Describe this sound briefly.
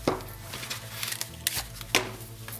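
Sheets of paper handled and sliced with sharpened knife blades in a sharpness test.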